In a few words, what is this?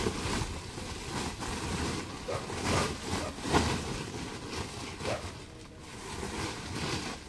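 handling noise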